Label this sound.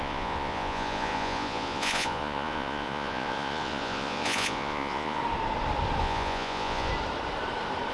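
camera shutter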